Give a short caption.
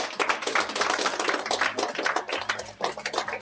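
A small group of people applauding: many fast, overlapping hand claps that start at once and go on steadily.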